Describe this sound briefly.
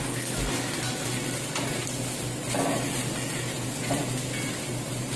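Diced hot dogs and chicken ham sizzling in a stainless steel frying pan while a spatula stirs and scrapes them. Several louder scrapes of the spatula on the pan stand out.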